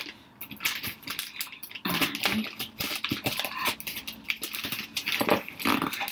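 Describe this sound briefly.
A parcel being opened by hand: irregular rustling, crinkling and scraping of its packaging, with many small clicks and crackles.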